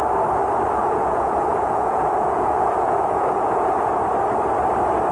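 Large stadium crowd cheering in one loud, steady, unbroken wall of noise.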